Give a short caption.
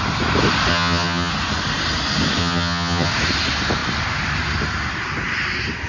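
AgustaWestland AW109S Grand twin-turbine helicopter running on the ground with its main rotor turning: a steady low engine hum under turbine hiss.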